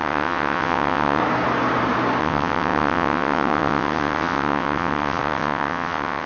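Car engine and tyre noise on a road, swelling to a peak about halfway through and easing off again.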